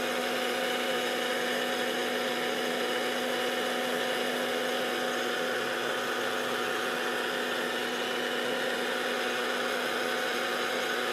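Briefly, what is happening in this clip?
Maharaja mixer grinder motor running steadily at full speed, its small stainless steel jar dry-grinding cumin seeds into a fine powder.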